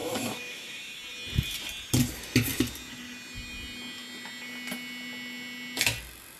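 Small fleaweight combat robot on a wooden board: short whirs of its tiny electric drive motors and a few light knocks, then a steady faint electric buzz for about three seconds that ends with a thump about five and a half seconds in.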